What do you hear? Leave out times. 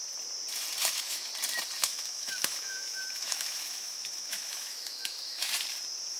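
Steady high-pitched chirring of crickets, with scattered light clicks and knocks and two short rustling swells.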